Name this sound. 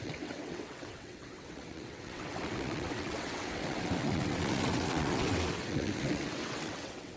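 ocean waves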